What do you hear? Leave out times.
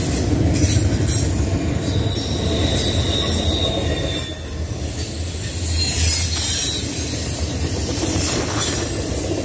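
Double-stack intermodal freight train rolling past: a steady rumble of well-car wheels on the rails, with high-pitched wheel squeal coming and going throughout.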